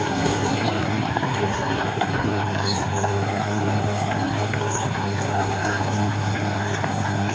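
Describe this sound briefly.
Caterpillar D6R XL bulldozer's diesel engine running steadily.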